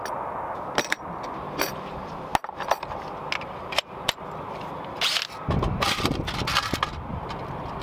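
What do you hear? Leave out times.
Clicks, knocks and scrapes of hand tools and a plastic tool case being handled, at uneven intervals over a steady outdoor background noise.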